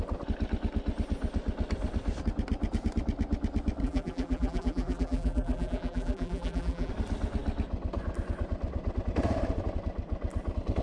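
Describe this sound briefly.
Kawasaki KLR650's single-cylinder four-stroke engine running at low revs under way, a steady beat of firing pulses.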